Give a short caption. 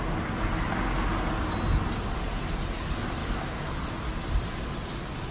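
Steady background noise, a hiss with low rumble, with a few faint soft ticks.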